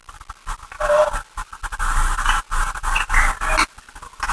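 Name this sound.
paper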